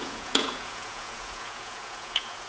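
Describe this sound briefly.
Steady sizzling like food frying on a grill, with scattered light clicks of a plastic toy spatula and plastic play food tapping on a plastic plate.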